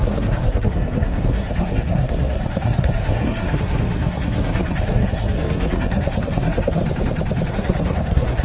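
A small fishing boat's engine running steadily, a fast, even pulsing that does not change.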